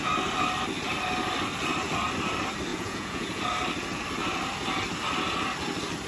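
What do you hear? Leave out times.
Steady machinery noise of a milking parlour, with the whine of a handheld rotating teat-cleaning brush cutting in and out again and again as it is worked from teat to teat, spraying water.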